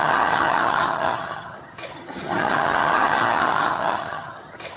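Laughter in two swells, each rising quickly and fading away over about two seconds.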